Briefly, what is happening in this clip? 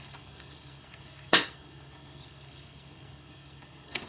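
Paper crafting by hand: a brief rubbing scrape of adhesive being applied to the back of a cardstock panel. After it, a few light taps and clicks as the panel is laid down and pressed onto a card base, over a steady low hum.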